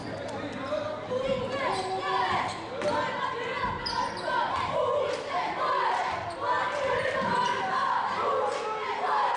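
Basketball dribbled on a hardwood gym floor during play, with spectators' voices and shouts throughout.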